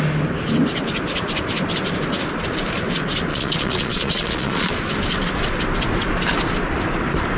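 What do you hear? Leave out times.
Raw fish fillets being handled in a hinged wire grill basket: soft rubbing and scraping.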